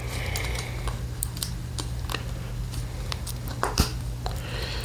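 Fingers picking at the plastic wrapping on a new tennis racket's grip: faint scattered clicks and crackles, with two sharp, louder clicks close together about four seconds in.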